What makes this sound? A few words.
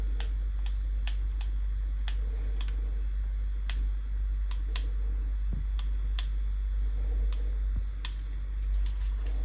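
radio buttons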